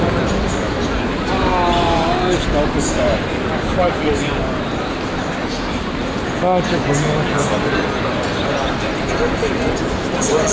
stuttgart, königstr, shopping zone
walking in the shopping zone in the aearly evening, passengers and the sound of tvs broadcasting the soccer masters
soundmap d - social ambiences and topographic field recordings